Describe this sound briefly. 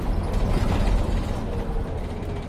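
Mercedes-Benz Citaro C2 Ü hybrid bus with Voith automatic gearbox, heard from inside while driving.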